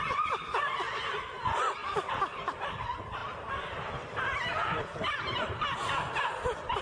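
A jumble of short, overlapping animal yelps and human laughter, many quick cries rising and falling in pitch.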